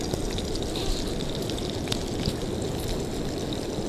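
Grayling fish cutlets frying in a pan: a steady sizzling hiss with faint scattered crackles.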